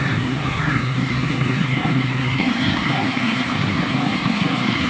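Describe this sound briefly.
Volvo excavator's diesel engine running steadily as it works.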